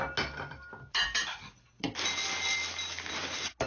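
Dry cereal flakes pouring and spilling, clinking and rattling against a ceramic bowl and a wooden tabletop. A run of sharp clicks comes first, then a short pause, then a steady rattle that stops abruptly near the end.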